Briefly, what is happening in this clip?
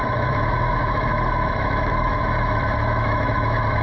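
Sport motorcycle engine running steadily at low speed.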